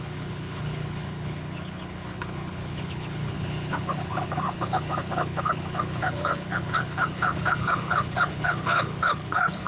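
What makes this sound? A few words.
chicken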